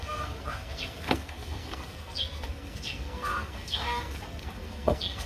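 Birds calling in short, falling chirps again and again, with two sharp knocks a few seconds apart.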